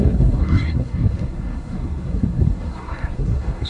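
Wind buffeting the microphone with a steady low rumble. A few faint, short distant calls are heard, about a second in and again near three seconds.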